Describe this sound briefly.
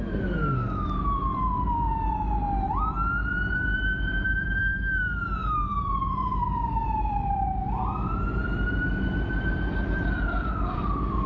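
Fire engine siren in a slow wail: the pitch jumps up quickly, holds briefly.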